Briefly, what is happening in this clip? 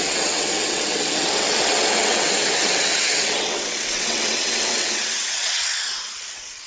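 Handheld electric sheet-metal shears cutting through sheet steel: a steady motor buzz with the chatter of the cutting blades.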